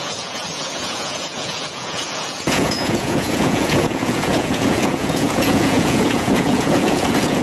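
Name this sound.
storm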